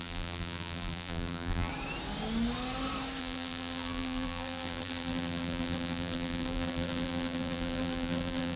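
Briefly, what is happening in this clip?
Hermle C400 CNC machining centre.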